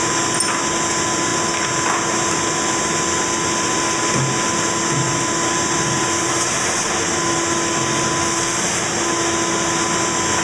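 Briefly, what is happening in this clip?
Ridgid shop vacuum running steadily with a constant hum, its brush nozzle sucking dust and debris off a disassembled chainsaw.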